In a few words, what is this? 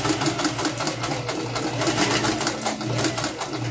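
sewing machine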